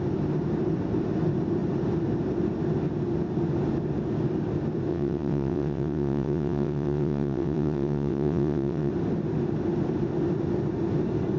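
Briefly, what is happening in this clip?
Steady cabin roar of a Boeing 757-200 in flight, its engines and the rushing airflow heard from inside the passenger cabin, with a low, even hum running under it.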